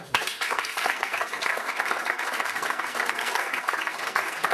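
Audience applauding at the end of a lecture: a dense, steady clapping that starts about half a second in.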